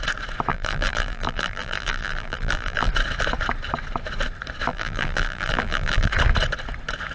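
Mountain bike riding fast down a rough dirt trail: a steady buzzing rattle from the bike, broken by many sharp clicks and knocks as it hits bumps, over a low rumble. A heavier thump comes about six and a half seconds in.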